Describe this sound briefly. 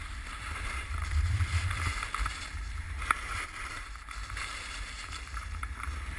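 Wind buffeting an action camera's microphone in a heavy low rumble, over the hissing scrape of a snowboard riding down packed snow.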